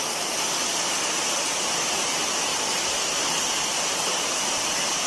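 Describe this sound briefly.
Rice batter sizzling in a hot pan on a wood-fired stove as a soru chakli crepe cooks.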